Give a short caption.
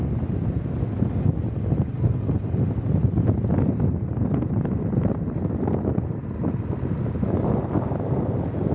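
A motorcycle riding along, its engine running under road noise, with wind rushing over the microphone.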